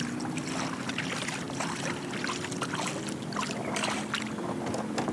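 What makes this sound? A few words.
kayak paddle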